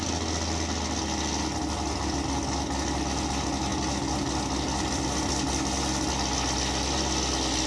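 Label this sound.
car engine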